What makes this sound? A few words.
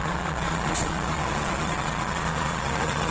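truck engine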